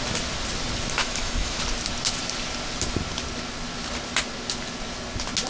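Hands kneading flour and water into frybread dough in a stainless steel bowl, with a dozen or so scattered sharp clicks over a heavy low rumble.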